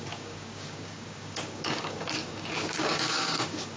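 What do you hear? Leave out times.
Sliding paper trimmer's cutter head drawn along its rail, slicing strips of wafer paper.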